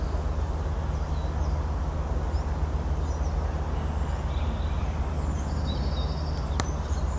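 Steady low wind rumble on the microphone, with faint bird chirps scattered throughout and one sharp click about six seconds in.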